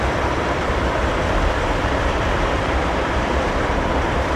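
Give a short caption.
Steady, continuous rumble of diesel semi-truck engines and vehicle noise, strongest in the low end, with no sudden events.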